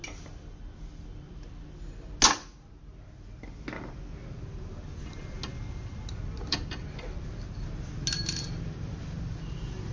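Metallic clicks and knocks from a T-handle flywheel puller being worked on a Hero Karizma engine's magneto rotor, with one loud sharp crack about two seconds in and, later, a short ringing clink of metal. A steady low hum runs underneath.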